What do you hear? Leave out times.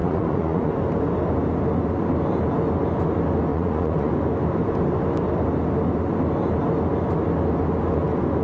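Steady drone of airliner cabin noise in cruise flight: engine and airflow noise heard through the cabin, with a faint steady hum.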